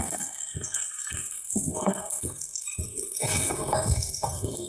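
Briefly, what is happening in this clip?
Wooden spatula scraping masala paste off a plate and dabbing it onto a banana-leaf parcel on an iron tawa: a run of irregular light taps and scrapes.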